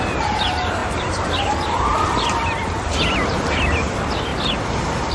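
Small birds chirping: many short, high, downward chirps scattered throughout, over a low steady background rumble of outdoor ambience.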